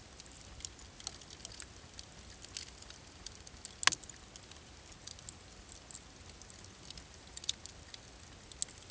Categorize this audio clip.
Sound effects > Natural elements and explosions